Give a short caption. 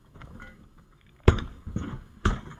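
Rustling of branches and vines.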